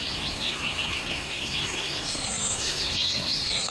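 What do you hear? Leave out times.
Small songbirds singing continuously, in fast, high trills and chirps.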